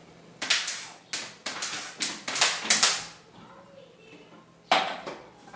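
Dishes being washed at a kitchen sink: a quick run of sharp clatters and splashes, then one more about four and a half seconds in.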